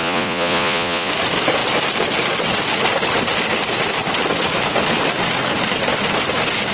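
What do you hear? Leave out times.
Hail and heavy rain pelting a car's roof and windshield, heard from inside the cabin: a dense, steady patter of countless small impacts.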